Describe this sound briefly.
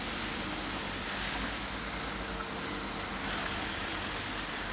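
Diesel engine of a JCB tracked demolition excavator running steadily under load, with concrete rubble grinding and a few sharp knocks as the building is torn down.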